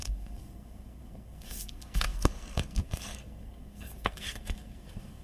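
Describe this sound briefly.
Baseball cards being handled and laid onto stacks on the table.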